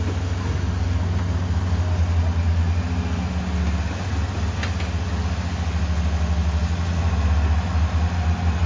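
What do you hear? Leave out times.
Heavy diesel engines of working excavators and dump trucks running steadily, a low drone that swells and eases as the machines dig and load.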